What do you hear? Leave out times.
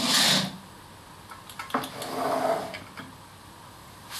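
Metal model steam locomotive being handled and turned over on a cloth: scattered light clicks and knocks.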